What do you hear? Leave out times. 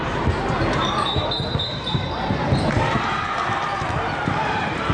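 A basketball dribbled and bouncing on a hardwood gym floor, among many voices calling out across the court. A few brief high squeaks come in along the way.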